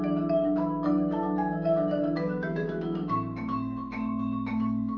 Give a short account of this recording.
Bumerang band (Zagreb, HR), gig. You can hear marimbas and various percussion instrument in a medieval solid rock amphitheater with a wooden roof. recording setup:omni, Marantz PMD 620 - portable SD/SDHC card recorder